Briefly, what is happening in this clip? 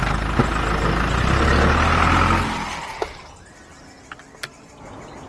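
Birds chirping in the background.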